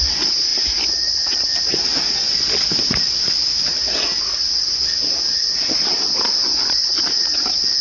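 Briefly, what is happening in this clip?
Spotted hyenas feeding on a freshly killed zebra.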